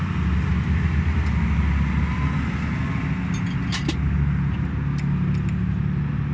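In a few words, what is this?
engine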